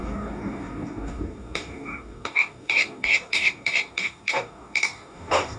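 Spoon scraping and clinking in a ceramic bowl: a quick run of short scrapes and taps starting about one and a half seconds in, several of them ringing briefly.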